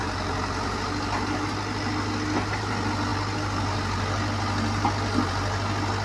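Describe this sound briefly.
Small crawler excavator's diesel engine running steadily, its note swelling at times under hydraulic load as it digs and swings bucketloads of mud.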